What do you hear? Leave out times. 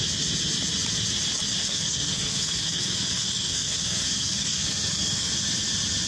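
Steady, high-pitched insect drone, likely a chorus of cicadas or similar insects, over a low, constant background rumble.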